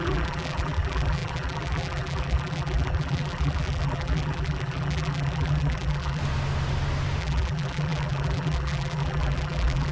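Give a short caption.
Steady low drone of a city transit bus's engine and drivetrain heard from inside the cabin while cruising at highway speed, over an even hiss of tyres on the wet road.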